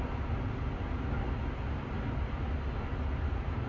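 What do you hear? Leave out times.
Steady running noise of a Toei 5500 series electric train heard from inside the passenger car: a continuous low rumble of wheels on rails at speed.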